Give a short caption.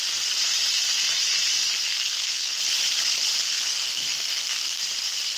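Marinated fish pieces frying in hot oil in a kadai: a steady sizzle.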